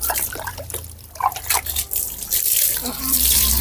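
Water splashing and dripping as a baby monkey is rinsed with water scooped from a plastic bucket, running off its wet fur onto the ground, with a busier run of splashing in the second half.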